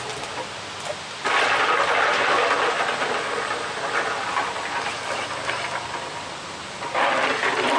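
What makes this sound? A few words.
ice water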